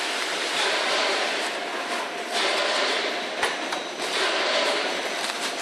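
Steady, loud running noise of vacuum packaging machinery, with a few sharp clicks as the plastic bag of lettuce is handled on the machine.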